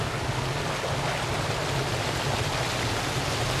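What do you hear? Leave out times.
A rocky mountain creek running over small cascades and boulders: a steady, unbroken rush of water.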